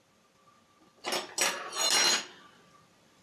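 A metal fork picked up and set into a glass dish: three quick clatters and clinks about one to two seconds in, the last the loudest.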